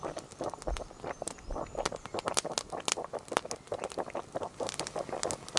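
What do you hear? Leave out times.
Wood campfire crackling.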